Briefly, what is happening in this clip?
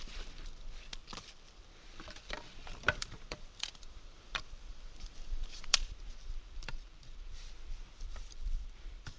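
Dry sticks clicking and knocking against one another as they are laid crosswise, one by one, into a log-cabin stack for a campfire. The knocks come at irregular intervals.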